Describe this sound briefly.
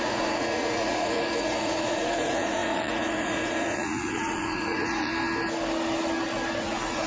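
Coping saw cutting a pine blank in quick strokes, in short runs with pauses.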